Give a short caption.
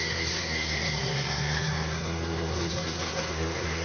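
Caterpillar Challenger MT765B tracked tractor's diesel engine running steadily under load while it pulls a disc harrow through stubble. The engine note dips and recovers several times.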